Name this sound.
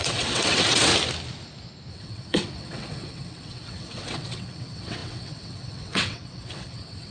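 palm fruit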